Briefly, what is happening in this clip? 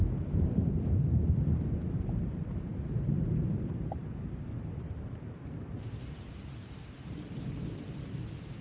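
Summer rain falling steadily.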